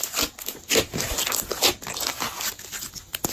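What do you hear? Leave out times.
Hands squishing, pressing and folding a large mass of glossy slime mixed with clay, making sticky crackling clicks in irregular runs with short pauses.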